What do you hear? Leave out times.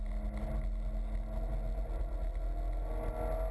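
BMW E30's engine driven hard on a race track, heard from inside the cabin, its pitch rising and falling with the revs through gear changes, over steady wind and road noise.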